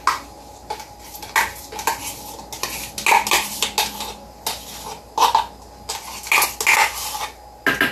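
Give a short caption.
A spoon scraping and knocking in a small plastic cup while thick homemade yogurt is spooned into it to fill it.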